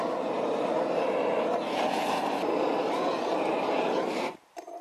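Handheld gas torch flame burning with a steady rushing noise, heating a leaf-spring steel cleaver blade clamped in a vise to temper it while it is held straight. The flame cuts off abruptly about four and a half seconds in.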